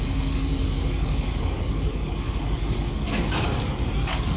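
A ship's engine rumbling steadily at close range, with a brief louder rush about three and a half seconds in.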